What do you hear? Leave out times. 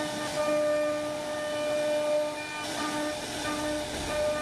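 CNC wood router running: the spindle whines at a steady pitch while the bit carves a relief pattern into a wooden panel, over a hiss of cutting. The whine fades briefly now and then as the cutter moves along its path.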